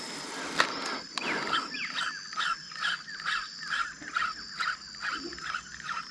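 A bird calling over and over, short rising notes about twice a second, over a steady high-pitched whine. A single sharp knock about a second in.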